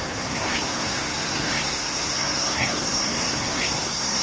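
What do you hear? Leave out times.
Steady high-pitched insect chorus of singing crickets.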